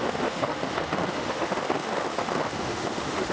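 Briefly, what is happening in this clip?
Small motorboat underway, its outboard engine running steadily under a constant rush of water and wind.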